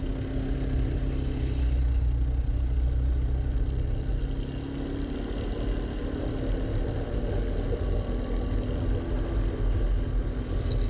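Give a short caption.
Go-kart engine running hard under racing load, heard from on board the kart, its note rising and falling with the revs through the corners; the sound drops briefly a few times.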